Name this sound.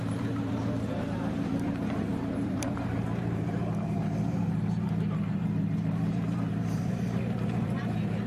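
car engine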